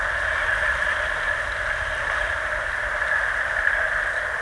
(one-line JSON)
{"title": "Royal National Park, NSW, Australia - (Spring) Inside The Entrance To Marley Lagoon", "date": "2014-09-24 15:45:00", "description": "A very quiet underwater soundscape at the beginning of Marley Lagoon, I'm sure I would get a lot more sounds if I was able to get deeper into the lagoon. I recorded in this spot nearly a year ago and the sounds are very similar.\nTwo JrF hydrophones (d-series) into a Tascam DR-680", "latitude": "-34.11", "longitude": "151.14", "altitude": "7", "timezone": "Australia/Sydney"}